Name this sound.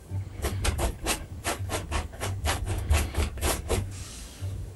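paintbrush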